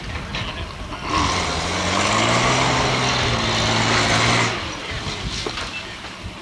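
Lifted four-wheel-drive pickup's engine revving hard for about three seconds, starting about one and a half seconds in, as it tries to drive out of deep mud. The pitch climbs and then holds with a thick rushing noise over it, then drops back to a low rumble.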